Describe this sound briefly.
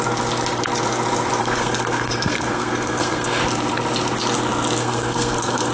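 Steady low background hum and hiss.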